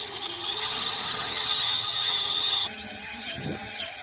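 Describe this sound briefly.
Angle grinder with a wire wheel running against welded steel square tubing. Its pitch dips and wavers as it is pressed into the metal.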